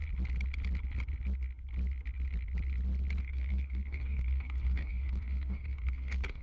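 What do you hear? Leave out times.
Hardtail mountain bike descending a rough dirt trail: heavy wind rumble on a handlebar-mounted camera, with constant rattling and knocking of the bike over the bumpy ground.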